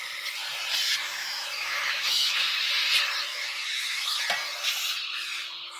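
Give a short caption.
Vacuum cleaner running steadily, its hose nozzle sucking at a clothes dryer's lint-trap housing, the rushing hiss shifting as the nozzle is moved and rubbed around the opening. A couple of short knocks.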